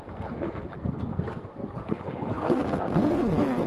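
Wind buffeting the microphone over open sea. About two-thirds of the way in, a wavering pitched sound joins it, rising and falling several times and getting louder.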